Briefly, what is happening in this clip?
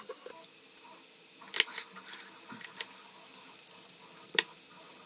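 Irregular small clicks and taps of 3D-printed plastic parts, screws and toy wheels being handled and fitted together by hand.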